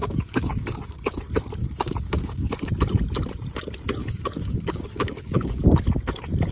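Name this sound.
pouring water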